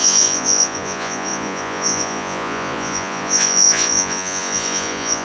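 Insect chorus: a high-pitched buzz that swells and fades, with a couple of sharp clicks about three and a half seconds in.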